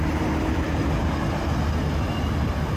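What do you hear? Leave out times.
Street traffic at an intersection.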